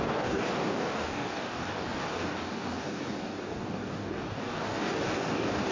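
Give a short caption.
Sea surf breaking and washing up on the shore.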